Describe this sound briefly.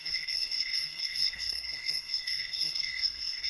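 Night insect chorus of crickets and other insects trilling steadily at several pitches.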